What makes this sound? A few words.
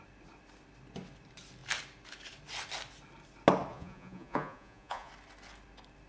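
pepper mill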